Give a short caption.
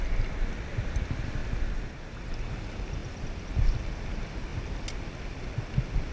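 Shallow, rocky stream flowing: a steady rush of water, with a few low thumps.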